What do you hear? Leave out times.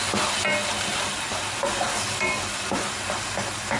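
Chopped tomatoes sizzling in a frying pan while a wooden spatula stirs and scrapes them.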